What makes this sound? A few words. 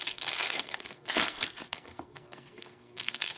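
foil wrapper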